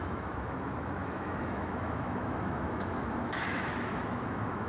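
Tennis racket striking the ball on a covered clay court over a steady background hiss: one loud, sharp hit about three seconds in that echoes briefly, then a fainter hit about a second and a half later.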